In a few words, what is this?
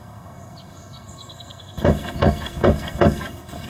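door knock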